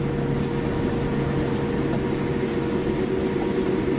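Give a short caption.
Cabin noise inside a Boeing 787 rolling out on the runway after landing: a loud, steady rush of engines and airflow with several steady humming tones.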